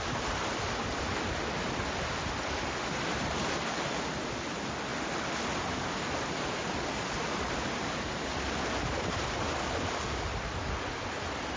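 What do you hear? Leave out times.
Small sea waves washing in over sand and rocks at the shoreline.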